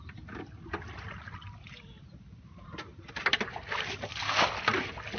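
Wet mud and muddy water squelching and sloshing as hands dig and grope through a muddy pond bottom for fish. The sound starts about three seconds in and goes on as quick, irregular splashes.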